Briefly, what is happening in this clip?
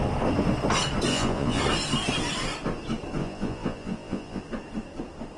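Hunslet Austerity 0-6-0 saddle-tank steam locomotive passing close by, with sharp exhaust beats and clanking.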